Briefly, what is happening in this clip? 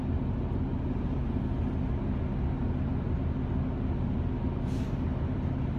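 City bus engine and drivetrain heard from inside the passenger cabin: a steady low hum.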